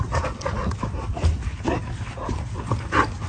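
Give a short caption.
American bully dogs panting and sniffing close by, in short, irregular breaths.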